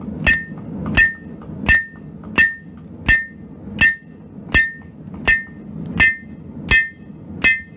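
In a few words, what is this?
hammer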